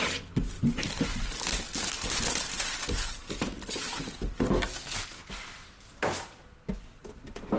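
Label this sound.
plastic wrap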